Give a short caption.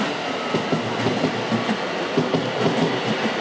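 JR West electric multiple unit pulling out of the station.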